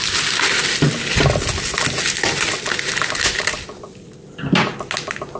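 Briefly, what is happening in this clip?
Bubble wrap crinkling in irregular bursts as it is handled, slit with a knife and pulled open, with quiet gaps between.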